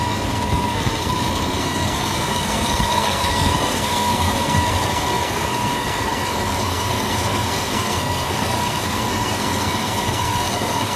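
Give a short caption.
CNC diamond wire stone saw running while cutting a stone block.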